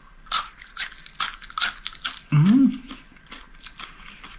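Crispy fried chanterelle mushroom chicharon being chewed right at the microphone: a run of sharp crunches. A brief hummed "mm" from the eater comes about two and a half seconds in.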